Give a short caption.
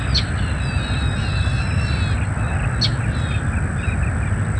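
Small birds calling over a steady low rumble.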